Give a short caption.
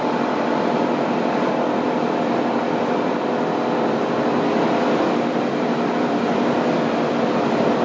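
A waste PE/PP plastic film crushing and washing line running: its electric motors, conveyors and screw loader give a loud, steady mechanical drone with several steady hum tones.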